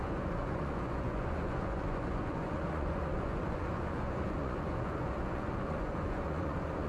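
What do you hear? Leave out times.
Steady rumbling roar of an aircraft's engines and airflow in flight.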